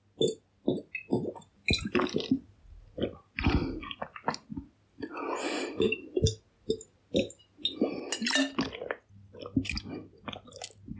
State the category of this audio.
Sound effects > Human sounds and actions